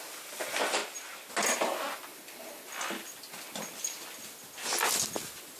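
A dog sniffing close to the microphone: several short, noisy sniffs, loudest about one and a half seconds in and again about four and a half seconds in.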